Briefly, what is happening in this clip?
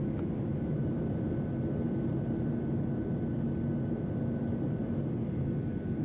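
Steady cabin noise of a Boeing 737-800 in flight.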